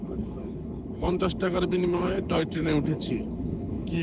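A person's voice, starting about a second in and lasting about two seconds, over the steady low rumble of the moving narrow-gauge toy train.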